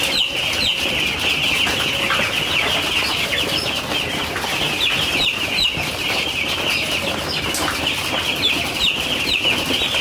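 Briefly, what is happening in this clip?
A flock of ten-day-old chicks peeping without pause, many high cheeps overlapping, with single louder cheeps standing out now and then.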